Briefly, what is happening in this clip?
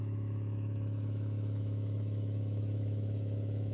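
Diesel Dodge Ram pickup engine held at steady high revs, blowing black smoke.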